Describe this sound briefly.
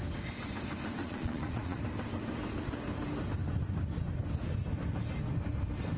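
Double-stack container train rolling past: a steady rumble and clatter of freight car wheels on the rail joints.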